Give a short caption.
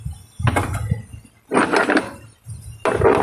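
Metal tools and engine parts clinking and rattling as they are handled, in about four short bursts with quiet gaps between them.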